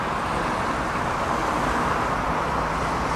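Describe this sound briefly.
Steady road traffic noise, an even hiss of passing cars with no single event standing out.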